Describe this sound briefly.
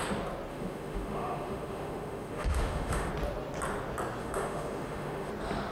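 Celluloid-style table tennis ball clicking off paddles and the table, a scattered series of faint sharp ticks.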